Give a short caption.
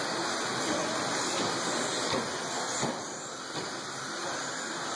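Electric 1/10-scale RC stadium trucks racing on an indoor track.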